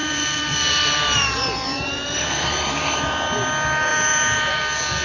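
Small model aircraft engine running with a high, steady whine; its pitch dips and comes back up about one and a half seconds in.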